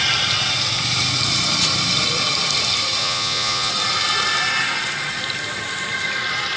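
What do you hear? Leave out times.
Pakora batter deep-frying in a large karahi of hot oil.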